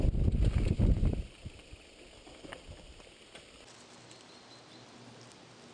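Wind buffeting the microphone and a bike-mounted camera rattling over the bumps as a mountain bike rides down a rough dirt forest trail, cutting off suddenly about one and a half seconds in. A faint outdoor hush with a few soft ticks follows.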